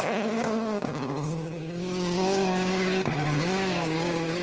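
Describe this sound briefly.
Citroën C4 rally car's engine held at high revs as it drives away along a gravel stage.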